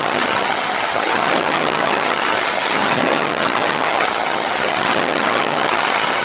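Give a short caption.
Soft sea waves washing, rising and falling in four slow swells.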